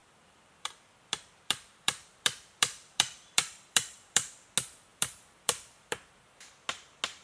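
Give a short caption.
A hand tool striking again and again, chopping or hammering.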